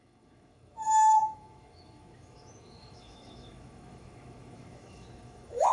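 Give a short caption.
African grey parrot whistling and chirping: about a dozen short separate calls with gaps between them, mostly clear whistles, some sliding upward and one sliding down.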